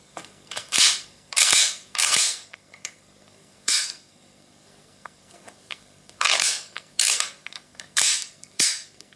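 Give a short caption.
Metal slide of a full-metal Hi-Capa 5.1 airsoft pistol being racked by hand, snapping home, with the hammer clicking: a run of sharp metallic clacks in uneven groups.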